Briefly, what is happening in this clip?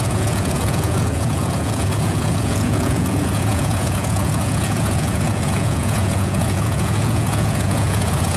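Drag-race car engines running at the starting line with a steady low rumble.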